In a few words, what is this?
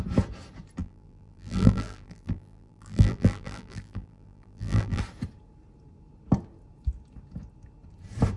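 knife chopping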